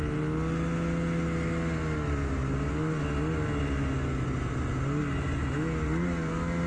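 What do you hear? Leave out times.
Snowmobile engine running while riding, its pitch rising and falling repeatedly with the throttle and holding steady in between.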